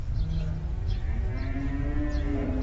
it heidenskip: ursuladijk - the city, the country & me: howling cows
howling cows in the stable, car passing by
the city, the country & Me: july 11, 2015
It Heidenskip, Netherlands, 11 July 2015